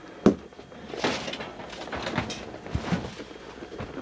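A sharp knock, then rustling scrapes and a few small clicks as a wooden broom handle is worked behind a washing machine.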